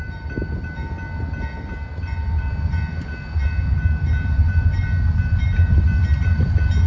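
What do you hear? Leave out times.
Norfolk Southern diesel locomotive approaching, its air horn sounding the grade-crossing signal in a chord of several tones.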